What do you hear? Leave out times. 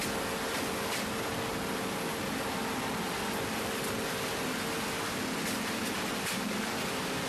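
Xerox Phaser 6000 colour printer running a print job: its motors give a steady hum.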